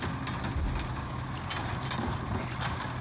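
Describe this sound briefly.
Automated side-loader garbage truck's diesel engine running steadily as the truck drives off.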